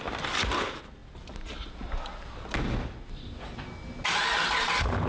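A few thumps as a bag is dropped into the trunk of a Chevrolet Camaro and the trunk lid is shut. Near the end the car's engine is started from the key fob: a brief loud burst as it cranks and catches, then it settles into a steady low idle.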